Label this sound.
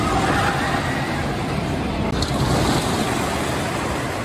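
roller coaster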